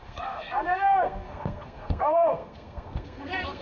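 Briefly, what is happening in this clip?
Football players shouting and calling to each other across the pitch, with the occasional thud of the ball being kicked.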